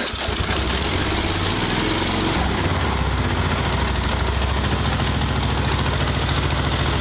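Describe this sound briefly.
Tecumseh lawn tractor engine firing up on a shot of ether, its first start on a newly fitted magneto.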